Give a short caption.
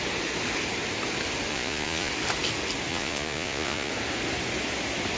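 Steady outdoor rushing noise.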